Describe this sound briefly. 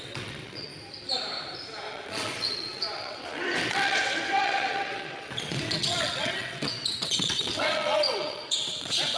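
A basketball bouncing on a hardwood gym court during play, with indistinct shouts and calls from players and coaches, echoing in a large hall.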